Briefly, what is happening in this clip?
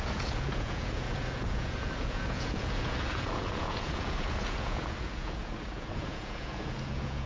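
4x4 truck driving on a dirt trail: engine and tyre noise with wind buffeting the microphone, and a few sharp clicks.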